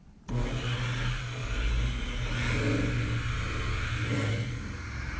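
DeWalt electric polisher running under load, buffing cutting compound into a boat's gel coat with a pad; it starts suddenly about half a second in and keeps up a steady motor hum that rises and falls slightly as it is worked over the surface.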